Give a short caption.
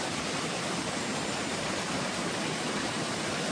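Steady, loud rushing of running water, an even roar that does not change.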